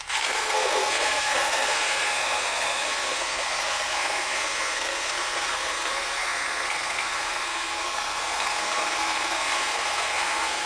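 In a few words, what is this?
RC truck motor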